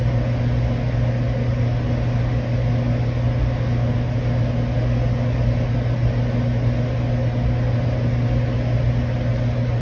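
Small electric desk fan running with a steady low hum.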